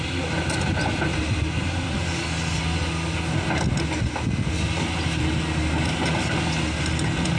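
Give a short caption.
Caterpillar crawler excavator's diesel engine running steadily, with a few short knocks.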